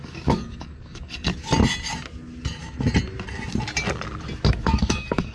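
Scattered clicks and light knocks from a recoil starter housing and its new pull cord being handled while the cord is knotted tight and pulled through, with a cluster of louder clicks near the end.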